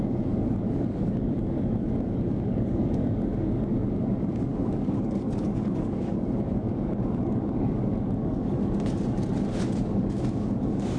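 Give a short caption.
Airbus A330 airliner cabin noise on descent, heard at a window seat: a steady, loud rush of engine hum and airflow.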